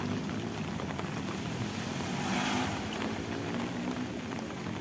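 Steady rain hissing on a wet paved lane, over the low, steady running of a motorbike engine. The hiss swells briefly about two and a half seconds in.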